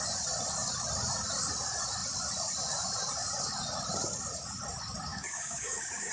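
Steady hiss of heavy rain with a fine, grainy patter, no single sound standing out.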